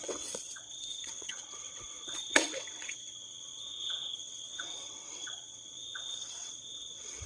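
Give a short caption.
Night insects chirring in two steady high-pitched trills.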